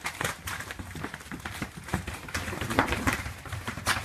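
A chihuahua thrashing and shaking a stuffed toy chicken on carpet: a rapid, irregular run of scuffles, flaps and soft thumps from its paws and the flailing toy.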